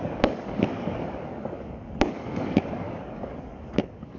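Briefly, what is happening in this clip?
Power Blast 'Jubilee' 200-gram consumer fireworks cake firing its 25 shots.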